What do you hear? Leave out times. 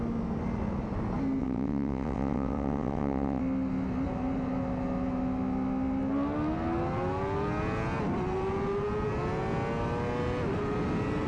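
Motorcycle engine under way. It holds a steady note.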